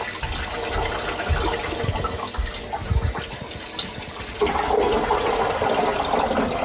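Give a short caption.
Resin indoor tabletop fountain running: water from its pump streams and drips down inside the ring, splashing steadily onto the figure and into the basin.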